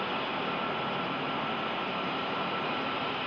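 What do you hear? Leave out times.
Steady rushing noise with a constant high whine over it, unchanging in level throughout.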